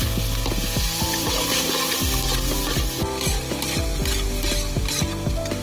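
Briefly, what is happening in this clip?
Chopped quail pieces sizzling in hot oil in a large steel wok while being stir-fried, with a metal spatula scraping and clicking against the pan many times.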